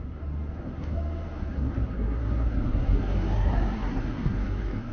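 A passenger van driving past close by, its engine and tyre noise swelling to its loudest about three to four seconds in, then easing off.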